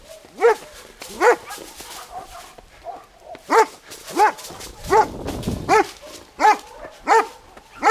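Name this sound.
dog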